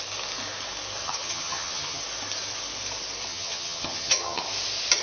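Green peas being stirred into a tomato chutney frying in a metal wok with a metal spatula: a steady sizzle, with a few sharp scrapes and taps of the spatula against the pan.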